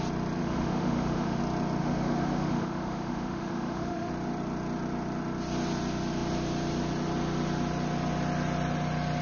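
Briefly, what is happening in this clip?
Gravity-feed air spray gun hissing as it sprays a coating, over the steady hum of a running motor. The hiss shifts a couple of times along the way.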